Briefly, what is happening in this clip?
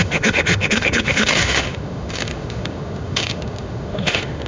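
Knife spine scraped down a ferrocerium rod to throw sparks and light fire tinder.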